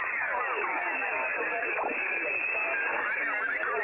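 Single-sideband amateur radio pileup heard through a receiver: many stations calling at once in answer to the DX station's "QRZ, listening down". Their voices pile over one another in a continuous jumble with the thin, narrow sound of radio audio.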